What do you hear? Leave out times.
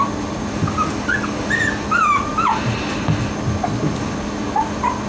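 Four-week-old Cairn Terrier puppies whimpering and yipping, in many short, high squeaks that slide in pitch and come in scattered clusters, with a few soft bumps as they tumble.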